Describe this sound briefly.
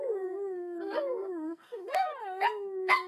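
A small dog howling in long wavering howls that swoop up and fall back several times, with a woman howling along.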